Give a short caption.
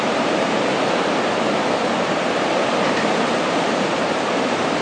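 Steady rush of surf from a rough sea breaking on the beach.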